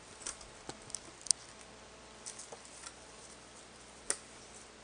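Scattered light clicks and snaps of pine branches and sticks being handled by someone working in a tree crown, with two sharper cracks about one and four seconds in, over a faint steady hiss.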